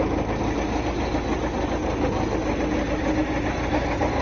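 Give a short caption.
Belarus MTZ-82 tractor's four-cylinder diesel engine running.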